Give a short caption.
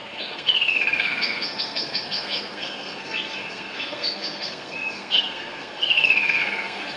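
Several birds singing and calling over a steady hiss.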